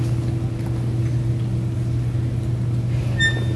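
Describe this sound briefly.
Steady low room hum.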